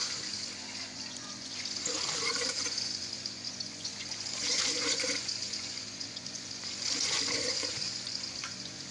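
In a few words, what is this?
airlift pump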